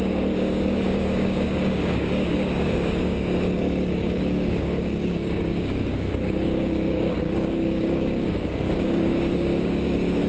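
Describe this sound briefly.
KTM 990's V-twin engine running under way on a motorcycle ride, heard from the bike itself.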